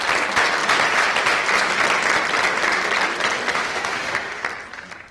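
Audience applauding. It starts all at once, holds steady for about five seconds, then dies away.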